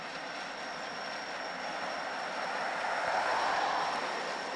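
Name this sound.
diesel locomotive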